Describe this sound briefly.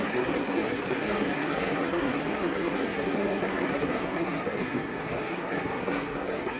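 Locomotives passing close by on the rails in spliced shots. A Class 47 diesel-electric runs past with steady engine and wheel noise.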